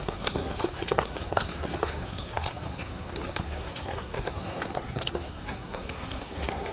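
Two dogs eating from a wooden bowl: quick, irregular wet chewing and licking clicks, with one louder click about three-quarters of the way through.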